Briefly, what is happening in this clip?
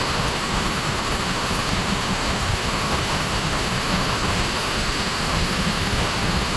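Industrial machinery noise from a rail-end induction heating line.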